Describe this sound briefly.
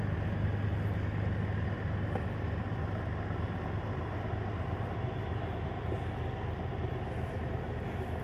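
Valmet 8150's 6.6-litre six-cylinder SisuDiesel engine idling steadily after a cold start.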